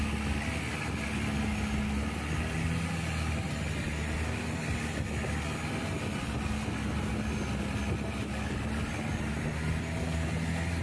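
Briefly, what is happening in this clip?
Longtail boat engine running steadily at speed close by, a loud drone whose pitch shifts slightly now and then, over rushing water and wind.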